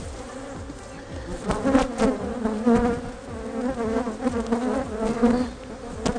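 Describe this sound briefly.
Upset honeybees buzzing loudly close around the microphone, a steady wavering drone with a pitch near 250 Hz, crossed by scattered short clicks and knocks. The bees are agitated by the hive being opened and worked.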